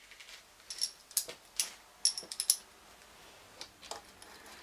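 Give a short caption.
Light metallic clicks and clinks of bolts being handled and fitted into a motorcycle engine crankcase.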